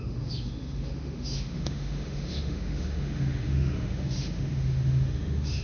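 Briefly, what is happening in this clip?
Very young kittens giving a few faint, thin mews now and then.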